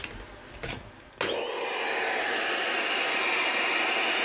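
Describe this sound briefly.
A few light clicks.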